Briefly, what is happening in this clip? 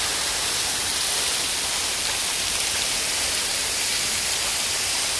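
Thin waterfall pouring off a rock bluff and splashing onto boulders below: a steady, even hiss of falling water.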